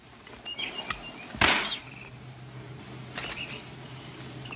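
A small bird chirps briefly, then a single sharp rifle shot about one and a half seconds in, the shot that brings the bird down.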